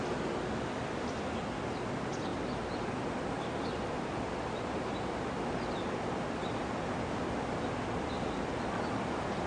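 Steady, even outdoor background noise with faint, scattered bird chirps. No wheel or rail-joint sounds are distinct.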